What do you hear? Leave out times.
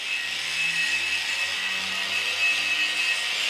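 Die grinder whining at high speed with a rasping grind as its burr enlarges the aluminium intake port of a Honda PCX 150 cylinder head.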